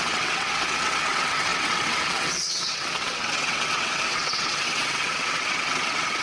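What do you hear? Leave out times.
Go-kart with twin Honda GX200 single-cylinder four-stroke engines running hard, a steady high-pitched drone. Brief tyre squeals come through several times as it corners.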